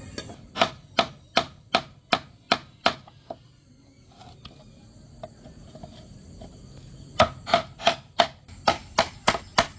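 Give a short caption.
Wooden mallet driving a chisel into green bamboo to cut holes.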